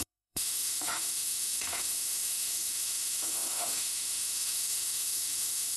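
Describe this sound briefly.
Chopped onion, green capsicum, garlic and ginger sizzling in hot oil in a pan while a perforated steel ladle stirs them, knocking and scraping against the pan now and then.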